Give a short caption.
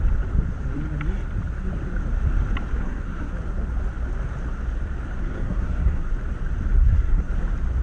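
Wind buffeting the microphone over the steady rush of water along the hull of a small sailing keelboat under way, with a few faint clicks from the boat's fittings.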